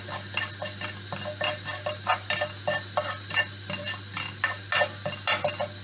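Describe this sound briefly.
Wooden spatula stirring cumin seeds in hot oil in a non-stick frying pan, tempering them until they brown.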